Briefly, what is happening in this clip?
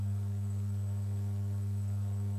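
Steady low electrical hum, a single unchanging tone with fainter overtones above it: mains hum in the audio line.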